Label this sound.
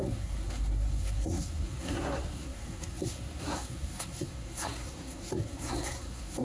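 marker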